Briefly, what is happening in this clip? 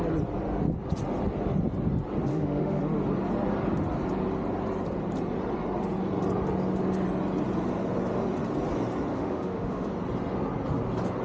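An engine running steadily with a constant low hum, amid outdoor street noise and a few scattered clicks.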